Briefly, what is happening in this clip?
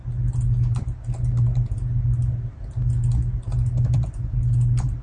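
Irregular clicking of a computer mouse and keyboard keys as mesh edges are picked one by one, over a steady low hum.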